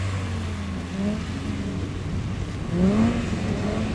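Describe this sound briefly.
A Volkswagen Golf hatchback's engine revs up and falls back again and again as the car slides around on wet asphalt.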